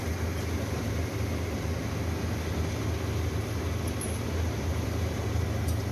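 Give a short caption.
Heavy diesel farm-machinery engine idling steadily, a low, even drone.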